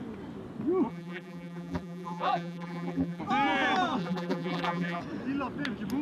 Stroomi Beach Tallinn, binaural
recording from the Sonic Surveys of Tallinn workshop, May 2010